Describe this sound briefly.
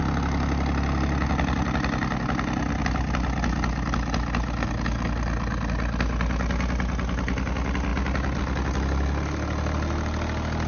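Centurion ARV's V12 engine running roughly on only half its cylinders, like a V6, and sounding awful.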